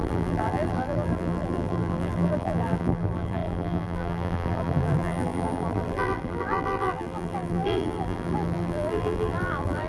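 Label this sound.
traffic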